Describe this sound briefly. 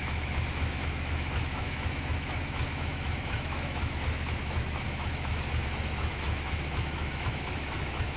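Sawmill machinery running steadily: a continuous low engine hum, idling while logs are loaded rather than cutting.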